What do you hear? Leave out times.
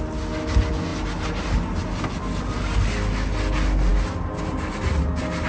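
Sponge scrubbing a lathered stainless-steel gas hob: irregular back-and-forth rubbing strokes of sponge against wet steel.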